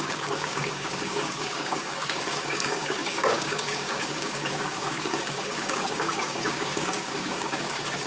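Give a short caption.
Kitchen tap running steadily into a stainless steel sink during washing up, with a few sharp knocks.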